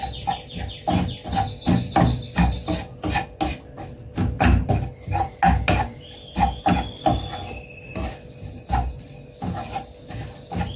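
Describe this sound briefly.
Wooden spatula stirring and tossing noodles and seafood filling in a frying pan, tapping and scraping against the pan in quick, irregular knocks.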